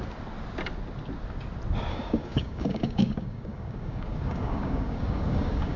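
Scattered knocks and clatters of handling on a fishing kayak, the sharpest a few seconds in, over a steady rumble of wind on the microphone.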